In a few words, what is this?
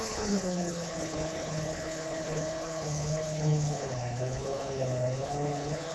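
chainsaw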